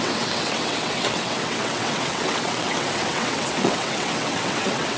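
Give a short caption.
Rain falling steadily on a pond's surface and the ground around it, an even hiss of drops with an occasional faint tap.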